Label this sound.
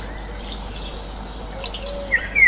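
bird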